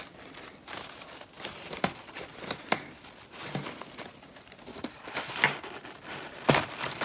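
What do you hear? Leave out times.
Artificial roses rustling and crinkling as the bunch is handled, with a few sharp snips of scissors cutting off the stems.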